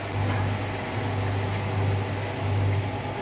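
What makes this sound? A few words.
washing machine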